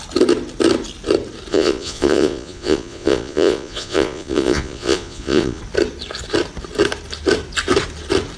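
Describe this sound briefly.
A person biting and chewing hard ice close to the microphone.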